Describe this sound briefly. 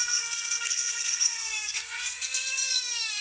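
A handheld rotary tool on a flexible shaft grinding bonsai deadwood. Its motor keeps up a steady high whine whose pitch wavers and sags as the bit bites into the wood.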